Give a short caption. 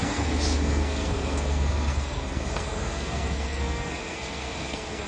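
Road traffic.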